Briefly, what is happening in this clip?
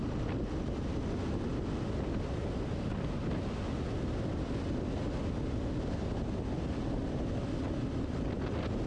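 Steady wind rushing over the microphone of a motorcycle riding at road speed, with the bike's running noise underneath and brief sharper buffets here and there.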